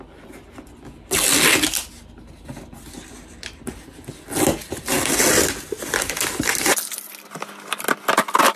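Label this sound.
paper tearing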